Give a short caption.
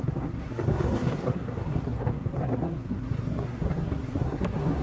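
Riding in an open motorbike tuk-tuk: the motorbike engine's steady low hum under rushing wind that buffets the microphone in gusts.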